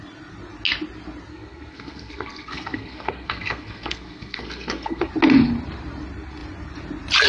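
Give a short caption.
Water splashing and dripping in an aluminium pot of rice soaking in water, heard as scattered small drips and splashes.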